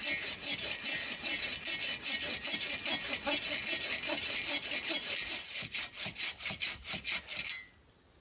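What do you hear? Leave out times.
A hand saw cutting into a fallen log.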